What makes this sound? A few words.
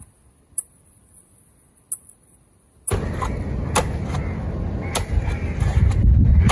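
cleaver chopping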